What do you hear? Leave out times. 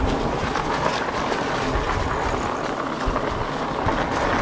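E-bike riding over a wooden bridge deck and onto a leaf-covered dirt trail: tyre rolling noise with rumbles, small rattles and clicks, and wind on the microphone.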